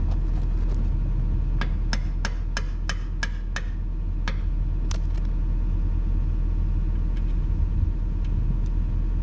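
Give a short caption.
Mini excavator's diesel engine idling steadily.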